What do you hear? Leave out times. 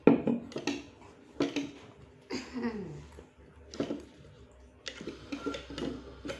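Light knocks and clinks as a small metal cup, a drink can and a plastic glass are handled and set down on a tabletop, with a few short voice sounds between them.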